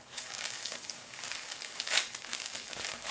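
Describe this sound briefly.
A padded bubble mailer and plastic packaging crinkling and crackling as they are handled and opened by hand, with many sharp, irregular crackles.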